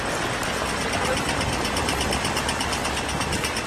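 A Siemens Combino tram moving slowly through a city intersection amid street traffic noise, with a steady low rumble and a fast, regular ticking.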